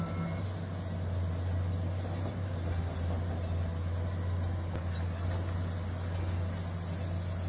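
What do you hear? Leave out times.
Heavy diesel engines of a mining excavator and haul trucks running steadily.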